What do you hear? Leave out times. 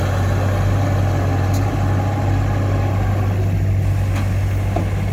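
Diesel engines of small loaded Hoa Mai dump trucks running at low speed as they drive past on a dirt track.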